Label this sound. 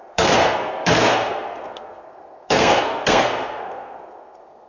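rifle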